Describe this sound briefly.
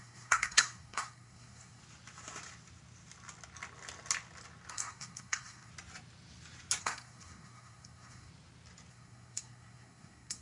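Irregular clicks, taps and short crinkles of hands handling plastic toy packaging and a small plastic Bakugan toy.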